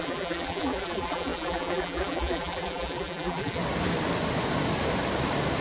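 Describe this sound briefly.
A rocky stream rushing over small cascades and boulders: a steady rush of water whose loudness shifts a few times.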